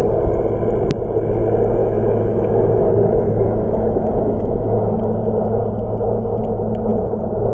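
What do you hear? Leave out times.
Muffled, steady underwater rushing noise picked up by a submerged camera, with a faint hum and a few sharp clicks.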